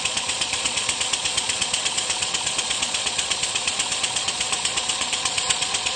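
Model horizontal steam engine running steadily while driving a small DC dynamo, a fast even beat of about eight a second with a faint steady hum. The engine is under load from the dynamo charging a phone.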